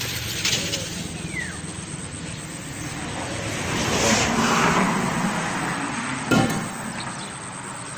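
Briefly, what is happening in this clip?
Steady outdoor background noise.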